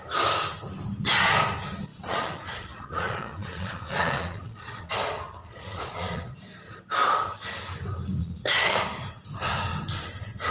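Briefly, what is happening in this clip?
A man's hard, rhythmic breathing from the exertion of push-ups.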